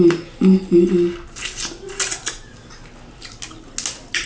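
A woman's three short closed-mouth "mmm" sounds of enjoyment while eating, then sharp cracks and snaps of snow crab leg shell being broken apart by hand, the loudest crack near the end.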